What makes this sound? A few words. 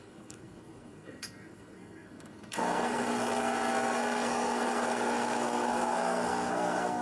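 espresso machine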